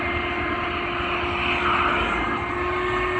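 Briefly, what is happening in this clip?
Shop-vac-powered carpet extractor motor running steadily with a constant hum.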